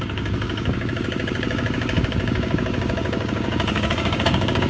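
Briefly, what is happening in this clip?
Kubota two-wheel walking tractor's single-cylinder diesel engine running steadily as it pulls a wooden trailer, getting louder as it approaches.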